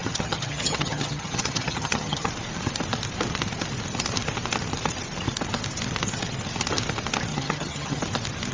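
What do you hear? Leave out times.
Steady rain hiss mixed with a fireplace fire crackling, with frequent small pops and snaps.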